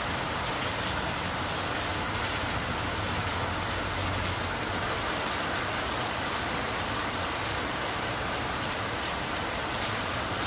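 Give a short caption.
Steady rain falling on a leafy tree: an even hiss that does not let up.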